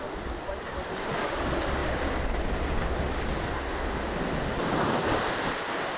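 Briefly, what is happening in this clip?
Wind buffeting the microphone over a steady wash of seawater.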